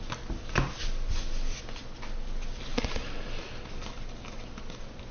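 Panini Mosaic football trading cards slid and flipped one by one through a hand-held stack: faint rustling with scattered light ticks as card edges snap past each other.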